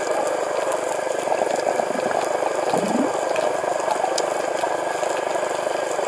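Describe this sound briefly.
Underwater ambience heard through a camera housing: a steady watery hiss.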